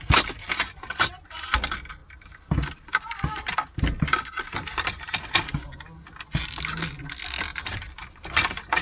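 Hard plastic dashboard trim panel of a Toyota Prius being pulled loose and handled: an irregular run of clicks, knocks and rattles from the panel and its clips.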